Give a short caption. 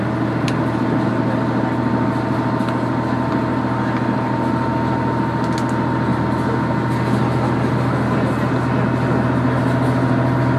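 KiHa 100 diesel railcar's engine running under power, heard from inside the passenger car.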